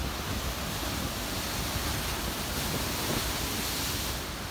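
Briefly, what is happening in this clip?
Wind buffeting the microphone over the steady rush of rough surf.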